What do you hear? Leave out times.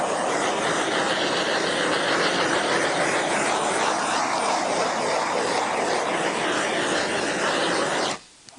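Heat gun blowing steadily over a freshly coated epoxy surface, warming the wet epoxy and pigment so the colour will move.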